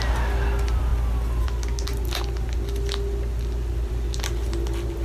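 Foil wrapper of a Pokémon card booster pack being picked and torn open by hand, giving scattered small crinkles and crackles over a low steady hum. A faint tone slides down in pitch over the first two to three seconds.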